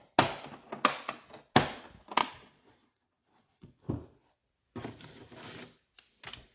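Latches of a Milwaukee M12 FUEL hard plastic tool case snapped open with four sharp clicks, then a thunk as the lid opens and a scuffing plastic rattle as it is handled, with a few lighter clicks near the end.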